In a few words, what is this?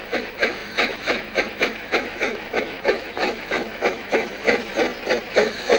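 steam locomotive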